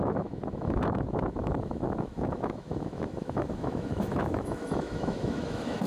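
NS mDDM double-decker electric train running in towards the platform, its rumble mixed with wind buffeting the microphone. A faint high whine comes in during the last couple of seconds.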